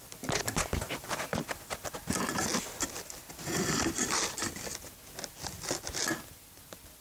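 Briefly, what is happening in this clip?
Camera handling noise inside a gecko tank: irregular clusters of clicks, taps and rustling as the camera is moved about and brushes against the tank's contents.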